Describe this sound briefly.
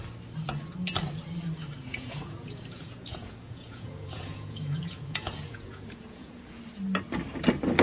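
Wooden spoon stirring konjac rice and brown rice in water in a rice cooker's inner pot, with soft scrapes and clicks.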